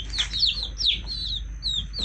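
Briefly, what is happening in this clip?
A group of young chicks peeping.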